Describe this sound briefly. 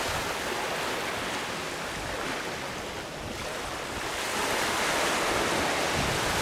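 Small sea waves washing in over coastal rocks.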